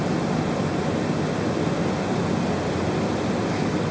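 Steady, even hiss of room tone in a seminar room, with no distinct events.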